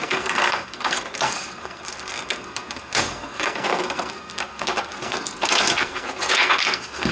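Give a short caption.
Thick plastic wrapping film crinkling and rustling in scattered bursts as it is handled over a moulded plastic parts tray, with small plastic clicks among them.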